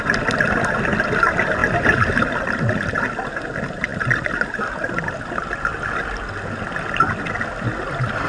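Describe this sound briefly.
Underwater sound on a scuba dive: a steady fine crackling of the reef water, with a scuba regulator's breathing.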